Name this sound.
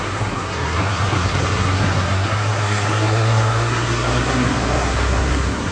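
semi truck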